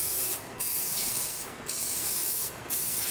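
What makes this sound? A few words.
spray paint can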